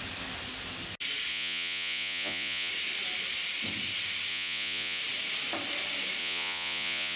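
Steam hissing loudly and steadily from beside the driving wheels of a standing steam locomotive, setting in suddenly about a second in; before that only a quieter, lower rumble.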